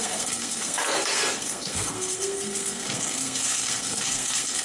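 Chickpea omelette sizzling steadily in oil in a nonstick frying pan. About a second in, a metal spatula clatters and scrapes against the pan; this is the loudest sound.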